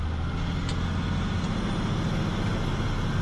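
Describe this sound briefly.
Box truck's engine and road noise heard from inside the cab as the truck pulls away and gets under way.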